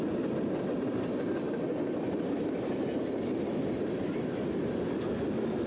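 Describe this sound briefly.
Freight train cars rolling past close by: a loud, steady noise of steel wheels running on the rails, with no engine or horn, and a few faint brief ticks over it.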